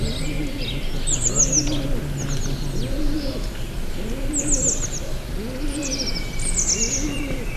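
Birdsong: small birds giving short runs of quick, high chirps that fall in pitch, over a pigeon cooing low and repeatedly, about once a second.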